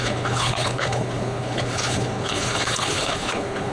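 Paper tags and pages of a handmade journal being handled and turned by hand: light rustles and soft clicks scattered through, with one sharper click about three and a half seconds in, over a steady low hum.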